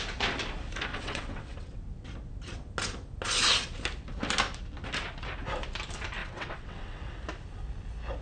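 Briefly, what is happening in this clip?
Knife being sharpened on a Naniwa Professional 600-grit whetstone.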